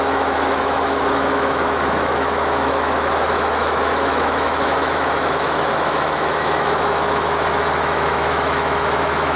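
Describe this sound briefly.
1970s Ingersoll Rand XHP 750 portable air compressor with its overhauled Caterpillar diesel engine running steadily and smoothly, a loud continuous engine drone with the compressor and cooling fan running with it.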